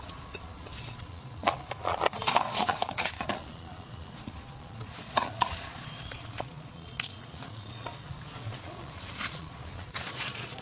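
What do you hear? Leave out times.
Cooking handling sounds: chopped chilies, tomatoes and garlic tipped from a plate onto vegetables and eel in a metal wok.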